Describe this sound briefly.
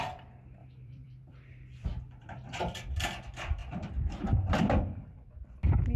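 Old wooden boards pulled from a pickup truck's bed and dropped onto a pile on the ground.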